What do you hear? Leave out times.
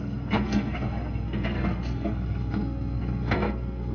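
Hitachi Zaxis hydraulic excavator running under load while its bucket and thumb crush and tear at a scrapped bulldozer's steel body. A steady engine drone is broken by repeated metal clanks and knocks, with high creaks and screeches as the steel bends and rips.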